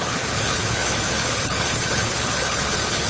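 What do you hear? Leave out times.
A 2006 Chevrolet Silverado 1500's 4.8-litre V8 idling steadily.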